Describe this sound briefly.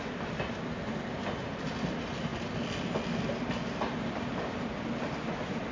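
Humsafar-liveried AC passenger coaches of a departing train rolling past, the wheels clicking over rail joints and points over a steady rumble.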